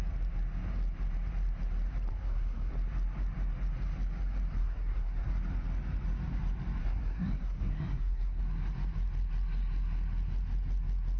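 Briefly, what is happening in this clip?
Steady low rumble of a boat engine running, mixed with wind buffeting the microphone and the rush of choppy water.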